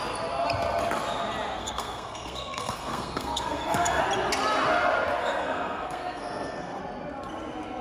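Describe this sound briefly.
Badminton doubles rally in a large hall with an echo: sharp, irregular racket strikes on the shuttlecock and player footwork on the wooden court, over the indistinct chatter of many players on the other courts.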